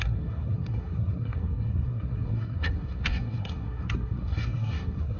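A few short, sharp metallic clicks of a wrench on the safety bolt and steel cam phaser held in a bench vise as the bolt is backed out, scattered irregularly over a steady low background rumble.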